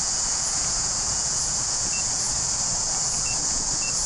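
Outdoor insect chorus: a steady high-pitched buzz that carries on throughout. A few faint, short high beeps or chirps sound in the second half.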